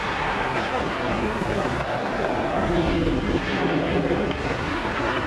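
Ice hockey game in play: skates scraping and carving the ice as a steady, rough noise.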